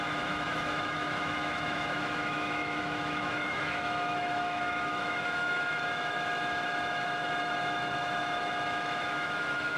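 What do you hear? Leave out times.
Kingston HJ-1100 tool room lathe running idle with its 3-jaw chuck spinning: a steady whine of several held tones from the geared headstock.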